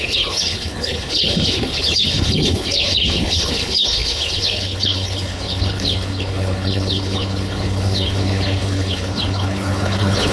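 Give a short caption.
Songbirds chirping rapidly.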